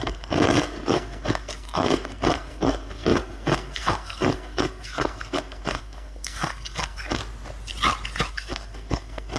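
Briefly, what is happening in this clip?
A person biting into and chewing a block of frozen ice, with loud, sharp crunches coming again and again at an uneven pace, broken by short pauses.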